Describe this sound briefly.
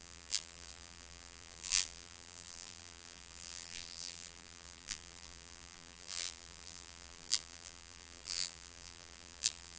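White athletic tape being pulled off the roll and torn by hand as it is laid onto a foot.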